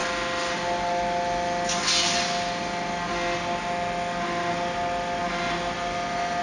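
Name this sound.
forging hammer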